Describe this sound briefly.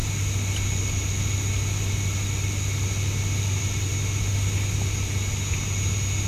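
Steady drone of an ATR 72-600's Pratt & Whitney PW127M turboprops heard inside the cabin, dominated by a deep, even propeller hum with a faint high whine above it.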